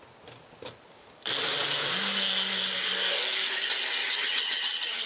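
Personal single-serve blender: a few clicks as the cup is fitted onto the motor base, then about a second and a half in the motor starts and runs steadily, its pitch stepping up slightly as it comes up to speed, blending a thick, creamy sauce.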